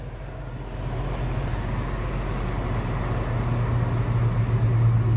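Engine rumble over a steady wash of traffic noise, with a low hum that grows louder over the last two seconds.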